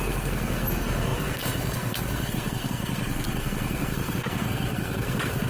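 Yamaha Drag Star 1100's air-cooled V-twin engine running at low revs with a steady low pulsing as the motorcycle rolls slowly. A few faint clicks sound over it.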